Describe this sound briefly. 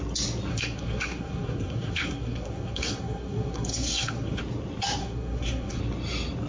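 Metal fork and spoon clinking and scraping on a ceramic plate during a meal: many light, irregular clicks, with a few louder knocks.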